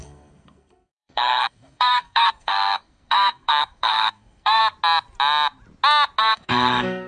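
A kitten mewing: short, high-pitched cries that rise and fall in pitch, repeated about twice a second, starting about a second in.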